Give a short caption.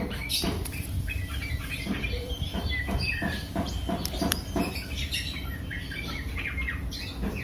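Small birds chirping on and off, among frequent small clicks and rattles from a plastic emergency-lamp casing being handled and its battery cover worked, over a steady low hum.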